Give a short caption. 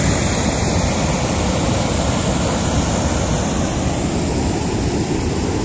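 Muddy floodwater rushing steadily down a stepped concrete spillway and churning into foam below it.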